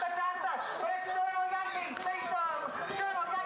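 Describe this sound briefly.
A man's voice calling a harness race finish over the public address, continuous and unbroken.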